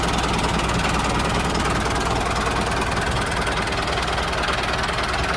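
Tractor engine running steadily with an even, low chugging.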